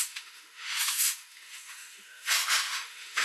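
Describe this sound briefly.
Sprite being chugged from a plastic bottle without a break.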